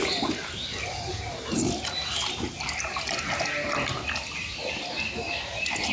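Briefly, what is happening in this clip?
A cow mooing.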